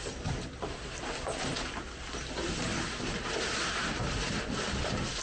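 Large cardboard shipping box being lifted and handled: scattered knocks, scrapes and rustling, busiest near the end.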